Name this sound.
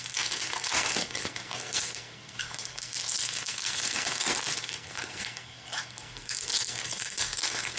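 card pack wrapper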